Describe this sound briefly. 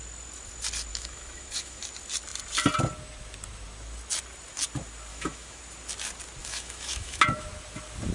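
A knife chops chunks off a raw purple yam and the pieces drop into a clay pot, making irregular sharp cuts and knocks about a dozen times. An insect trills steadily on one high note behind them.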